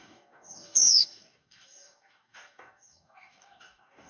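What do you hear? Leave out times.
A white-eye (pleci), a female in breeding condition, giving three loud, sharp high calls that each sweep downward, with softer short chirps between them.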